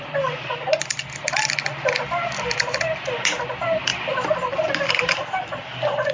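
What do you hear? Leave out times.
Clicks and taps of a small round plastic cosmetic container being handled and its lid taken off.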